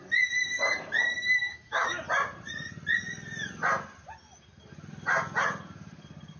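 A dog barking repeatedly, mostly in quick double barks, with two high, drawn-out yelps at the start. A motorcycle engine runs low underneath.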